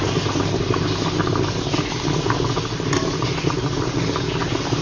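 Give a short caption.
Water boiling in the bottom of an open pressure cooker used as a steamer: a steady bubbling with many small ticks.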